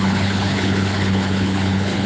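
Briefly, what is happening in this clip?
70 Plus crawler rice combine harvester running steadily while cutting rice.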